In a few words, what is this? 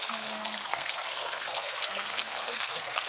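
trickling water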